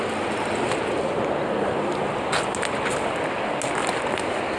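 Creek water rushing steadily over riffles, with a few short sharp clicks about three and four seconds in.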